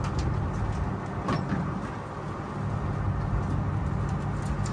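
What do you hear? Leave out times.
A commercial crab work boat's engine running steadily under way, with water washing along the hull and repeated clanks and rattles of wire crab pots being handled on deck.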